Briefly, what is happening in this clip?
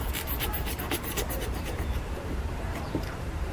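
Craft knife cutting into a foam wing: a run of short scratchy clicks and creaks as the blade works through the foam.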